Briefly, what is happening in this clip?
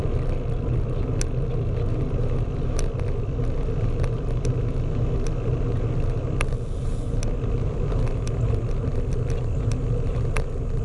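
A bicycle riding on asphalt, picked up by a camera rigidly mounted on the seat. It gives a steady low rumble of road vibration and wind, with frequent small clicks and rattles.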